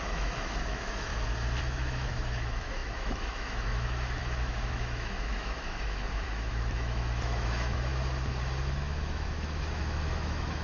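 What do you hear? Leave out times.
Vehicle engine running with a steady low rumble.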